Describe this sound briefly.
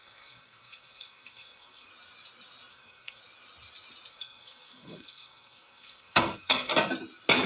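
Potato fries deep-frying in a pan of hot oil, a steady sizzle.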